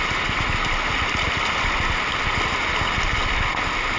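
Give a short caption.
Steady rushing of a shallow mountain river running over rocks and small cascades.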